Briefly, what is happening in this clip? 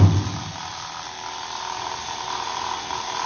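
Electric pet hair clippers buzzing steadily as they shave a cat's long coat.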